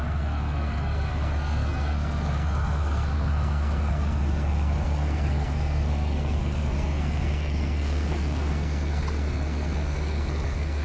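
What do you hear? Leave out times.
Diesel tractor engine running steadily under load, an unhurried, even tractor sound, as it pulls a rotary tiller with a ridge-forming plastic-mulch layer.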